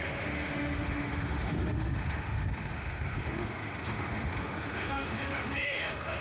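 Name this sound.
tractor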